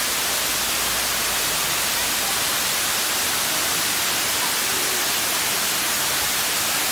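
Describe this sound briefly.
Waterfall cascading down tiered limestone rock: a steady rushing hiss of falling water, with faint distant voices now and then.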